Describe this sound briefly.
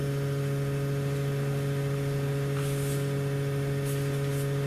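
Steady low electrical hum throughout.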